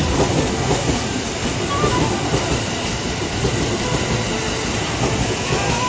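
JR West electric train running on the rails, a loud, steady rumble of wheels and running gear.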